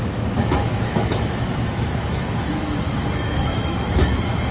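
Sapporo streetcar, a three-section low-floor articulated tram of the A1200 "Polaris" type, passing slowly over the street track: a steady low rumble of wheels on rails with a few sharp clicks.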